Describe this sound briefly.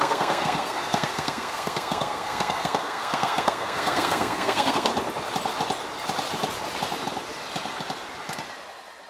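Passenger express coaches, blue Indian Railways sleeper coaches, running past at speed: a dense clatter of wheels over rail joints.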